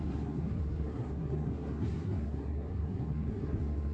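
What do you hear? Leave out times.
Bus engine and road noise heard from inside the bus as it drives: a steady low drone with no breaks.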